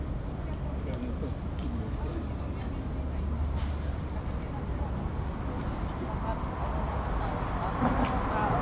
Birdcage Walk, London. - Birdcage Walk, London
Tourists, occasional traffic and joggers. Recorded on a Zoom H2n.